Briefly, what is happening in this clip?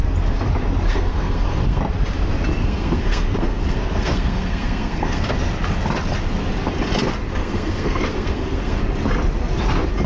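Train of vintage cabooses and a passenger coach rolling slowly along the track: a steady low rumble with irregular clicks and clanks from the wheels on the rails.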